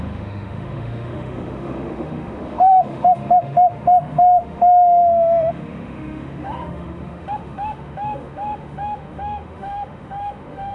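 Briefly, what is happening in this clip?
Five-month-old Bangkok-bred zebra dove (perkutut) cooing.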